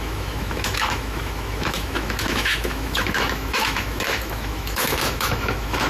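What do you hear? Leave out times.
Wooden pestle pounding basil into pesto in a clay mortar.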